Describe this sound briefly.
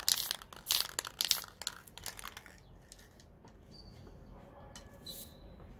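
Hands-on spray-paint art work on the board.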